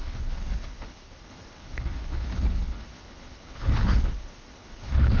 Sound effects > Objects / House appliances
Fingernails on bedside matt 2x slow 2x fast
2x slow scrapes and 2x fast scrapes. Recorded with a Zoom H1. The sound was very faint so I had to boost the volume and use noise reduction in Audacity.
Dare2025-08, fingernails, friction, matt, scrape, scrapping, soft